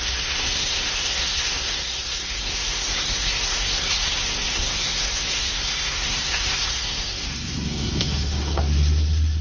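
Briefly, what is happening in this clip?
Lamb liver strips, onion and peppers sizzling steadily as they fry in a black steel pan, stirred now and then with a silicone spatula.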